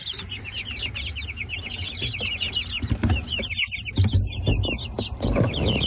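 A flock of young chickens peeping continuously: a dense stream of short, high-pitched cheeps that slide downward, overlapping several to a second. A few low thumps come in around the middle and again near the end.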